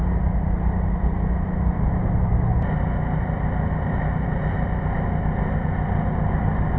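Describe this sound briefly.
An engine running steadily, a constant low drone.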